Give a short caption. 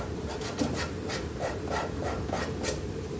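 A paintbrush laying acrylic paint onto the painting surface.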